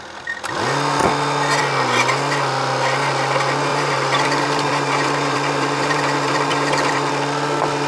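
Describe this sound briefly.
Massey Ferguson 265 tractor's three-cylinder Perkins diesel running with its mounted sprayer.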